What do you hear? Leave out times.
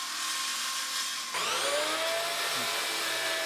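Electric woodworking power tools. First a saw cuts wood with a high hiss.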